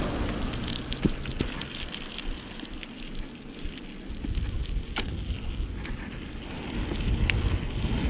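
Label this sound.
wind noise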